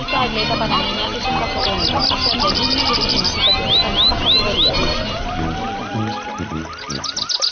Binaural park sound simulation. The polyphonic sound was created from a set of monaural sounds.